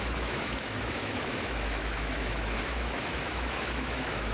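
Rain falling steadily: a loud, even hiss, with an uneven low rumble underneath.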